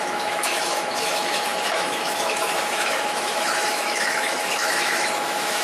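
Engine coolant glugging as it is poured from a plastic jug into the car's coolant expansion tank, topping the system up to between the min and max marks while it is bled. A few light plastic clicks and knocks come through, the sharpest near the end.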